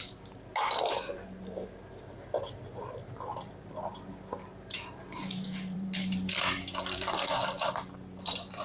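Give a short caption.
Hand socket ratchet clicking in short runs, with scattered light metal taps, as the intake manifold bolts are snugged down.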